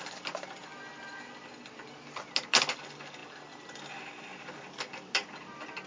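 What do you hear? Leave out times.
Metal clicks, clinks and knocks of a threaded headset press tool being fitted through a scooter head tube and turned by hand to press in the headset cups.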